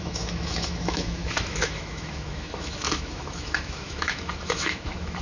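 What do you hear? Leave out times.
Dog biting and mouthing a whole raw gilthead sea bream.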